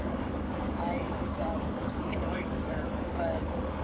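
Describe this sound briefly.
Steady road and engine rumble inside the cabin of a moving car, with a woman talking quietly over it at times.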